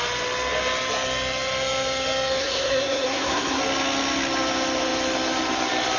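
Align T-Rex 700N nitro RC helicopter in flight, its glow engine and rotor running at high speed with a steady, buzzing tone whose pitch wavers slightly as it manoeuvres.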